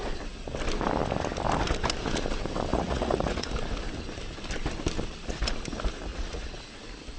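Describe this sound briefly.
Mountain bike descending dirt forest singletrack: tyre noise and chatter over the dirt and roots, with wind buffeting the action camera's microphone. It rises and falls in surges as the bike speeds up and slows.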